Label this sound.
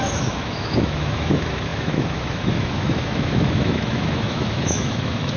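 street traffic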